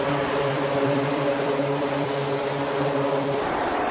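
E-2 Hawkeye's twin turboprop engines running on deck: a steady propeller drone with a regular pulsing beat and a high whine above it. About three and a half seconds in, it cuts abruptly to a broad rushing noise.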